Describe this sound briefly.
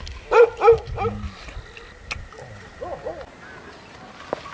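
An animal calling.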